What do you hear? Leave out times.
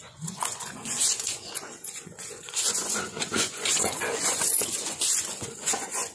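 A Siberian husky and a pit bull play-biting.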